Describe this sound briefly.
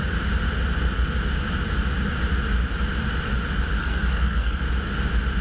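Tanarg microlight trike's engine and pusher propeller droning steadily in cruise flight, with wind rushing over the wing-mounted microphone.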